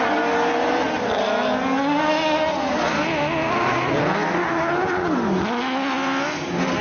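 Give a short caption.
Several autocross racing buggies' engines revving high, their pitch repeatedly rising and falling through gear changes as the cars race around the track.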